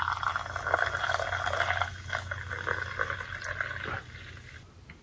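Carbonated Orangina poured from a can into a small glass, a steady pour that stops about three and a half seconds in, with a faint hiss lingering for a moment after.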